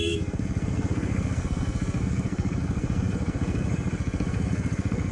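Motorcycle engine running with a fast, even pulsing beat. A steady horn note sounds at the start and cuts off within the first half second.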